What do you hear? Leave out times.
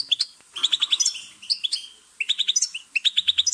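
European goldfinch singing.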